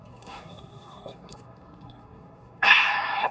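A person sipping water from a glass, then, about two and a half seconds in, a loud breathy "ahh" exhale lasting under a second after the drink.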